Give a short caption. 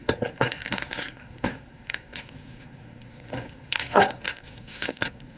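Soap packaging torn open and crinkled by hand.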